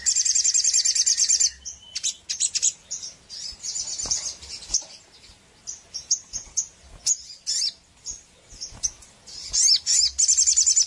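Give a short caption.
Caged sogon sunbird singing hard.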